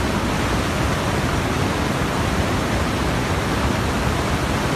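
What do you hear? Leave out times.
A steady, loud hiss of even noise across all pitches, like static, that switches on suddenly and holds a constant level with no rhythm or tone.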